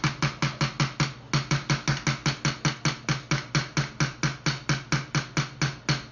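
Cheap stick blender's head being tapped over and over at an even pace, about six sharp taps a second, knocking off the thick soap batter that clings to it.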